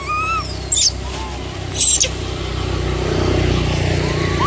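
Young macaques giving short, loud, high-pitched squeals about one and two seconds in, with a few brief arched calls, while a motor vehicle's low rumble grows steadily louder over the second half.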